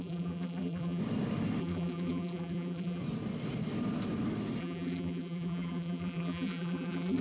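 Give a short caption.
SBB RABe 502 Twindexx double-deck electric train running past along the platform.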